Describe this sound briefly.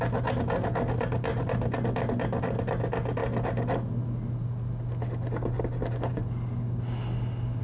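A plastic spudger scraping and rubbing along the glued edge of a laptop screen panel, working at the adhesive.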